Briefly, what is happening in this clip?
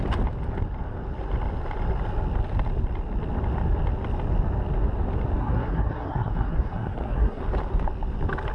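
Wind rushing over an action camera's microphone on a mountain bike riding fast down a dirt trail, mixed with the clatter and rattle of the bike over rough ground.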